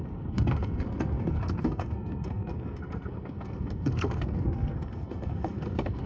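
Steady low rumbling of wind and water around a small open fishing boat, with scattered sharp clicks and knocks from rod and tackle as a fish is played on rod and line.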